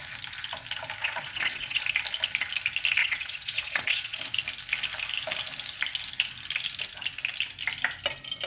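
Pork sausages sizzling and crackling in hot oil in a frying pan while they are turned with chopsticks.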